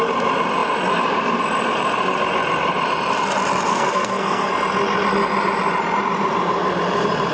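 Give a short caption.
Engine sound from the loudspeaker sound module of a radio-controlled Mercedes-Benz tipper truck model, imitating a running diesel truck, over the steady din of a busy hall.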